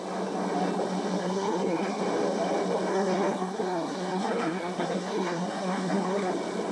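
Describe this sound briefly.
Steady low hum under a continuous noisy din, with no clear separate events, as on the soundtrack of an old, worn videotape.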